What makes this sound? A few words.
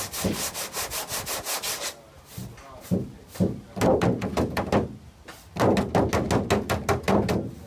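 sandpaper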